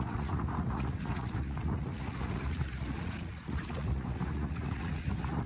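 Strong wind buffeting the microphone: a loud, steady rumble with a hiss above it.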